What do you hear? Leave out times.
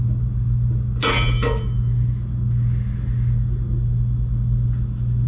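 Small-block Chevy crankshaft clinking metal on metal against the block's main bearing saddles as it is lowered and worked square into the bearings.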